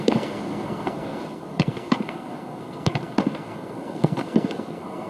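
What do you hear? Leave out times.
Football struck and caught in goalkeeper gloves over and over.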